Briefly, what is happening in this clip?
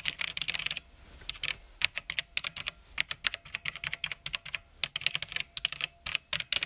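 Rapid typing on a mechanical keyboard with brown switches, a dense run of keystroke clicks.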